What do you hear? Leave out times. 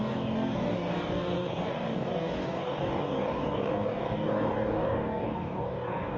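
Two V8 muscle cars, a 454 big-block Monte Carlo SS with an automatic and a Boss 302 Mustang with a four-speed, launching side by side on a drag strip and accelerating hard at full throttle.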